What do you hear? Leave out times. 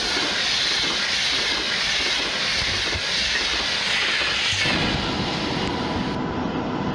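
A Deutsche Bahn electric locomotive hauling Intercity coaches passes at speed with a loud rush of wheel and air noise.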